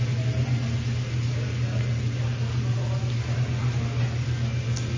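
Steady low mechanical hum, like a ventilation exhaust fan running, with faint background voices.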